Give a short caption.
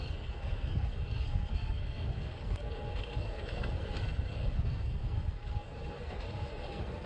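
Wind rumbling on the microphone of a moving cyclist over street traffic noise, a steady heavy rumble with no clear single event.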